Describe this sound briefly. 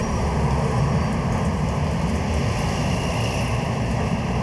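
Steady low rumble of motor-vehicle engine noise.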